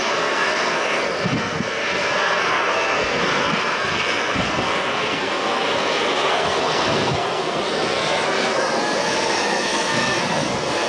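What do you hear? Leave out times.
Ryanair Boeing 737's twin turbofan jet engines running at taxi power as the airliner taxis and turns onto the runway.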